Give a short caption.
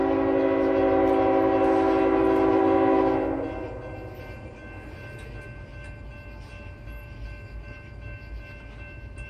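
Norfolk Southern freight locomotive's air horn sounding for a grade crossing.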